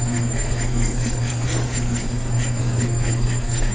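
Sharpie permanent marker scratching on paper in rapid back-and-forth hatching strokes, about four or five a second, laying dark shading on a drawing. A steady low hum runs underneath.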